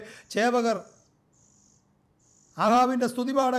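A man's voice preaching, and in a pause of about a second and a half between phrases, a faint, high, thin insect trill sounding three times in short spells.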